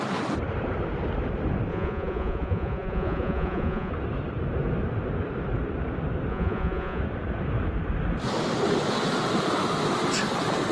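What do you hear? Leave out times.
Wind rumbling on the microphone over open ocean and surf, with sudden changes in tone where the footage cuts between takes.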